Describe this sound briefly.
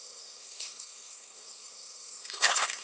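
Water and mud sloshing, with scattered short splashes and knocks, over a steady high-pitched drone of insects.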